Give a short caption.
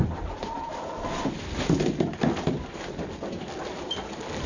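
Hens in a coop making low, cooing murmurs and croons, with three dull knocks that stand out above them.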